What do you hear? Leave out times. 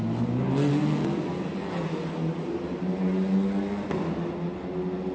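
Several race car engines revving through a hairpin, their pitch rising and falling with the throttle as the cars pass one after another.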